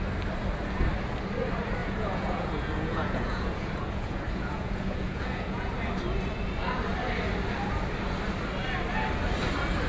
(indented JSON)
{
  "title": "Shanxi Road, Shanghai - in the corner",
  "date": "2013-11-25 17:20:00",
  "description": "Standing next to the restaurant, Shopping street sounds, The crowd, Trumpet, Brakes sound, Footsteps, Binaural recording, Zoom H6+ Soundman OKM II",
  "latitude": "31.24",
  "longitude": "121.48",
  "altitude": "8",
  "timezone": "Asia/Shanghai"
}